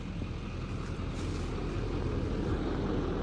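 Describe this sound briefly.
Pickup truck's engine idling steadily, a low rumble that grows louder as the truck is approached.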